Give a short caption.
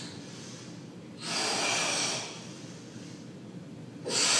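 Heavy breathing from dumbbell exercise.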